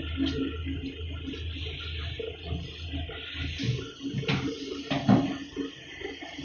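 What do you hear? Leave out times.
Sesame seed washing and peeling machine running: a steady electric motor hum over water churning in the tank, with a few sharp knocks.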